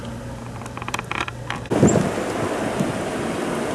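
A few light clicks of handling, then from about two seconds in a steady hiss of blizzard wind and snowstorm air outdoors.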